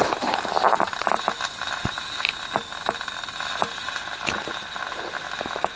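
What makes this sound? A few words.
steam boiler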